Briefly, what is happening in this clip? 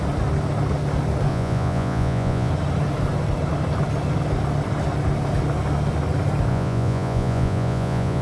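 A loud, steady mechanical drone with a low hum, unchanging throughout.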